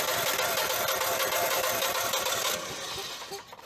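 Generac standby generator's twin-cylinder OHV engine cranked over by its starter with the fuel shut off, turning over in an even, fast rhythm without firing, then stopping about two and a half seconds in. It is being cranked to test for ignition spark at a plug lead fitted with an inline spark tester.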